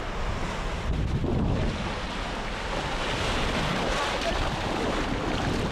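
Small waves washing onto a sandy beach, with wind buffeting the microphone. The wash swells about a second in and again around three and a half seconds in.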